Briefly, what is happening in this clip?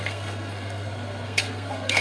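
Metal spoon stirring chicken pieces in a thick yogurt-and-spice mix inside a pressure cooker.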